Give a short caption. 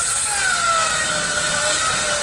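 A motor running with a steady whine that slowly wavers up and down in pitch, over a constant hiss.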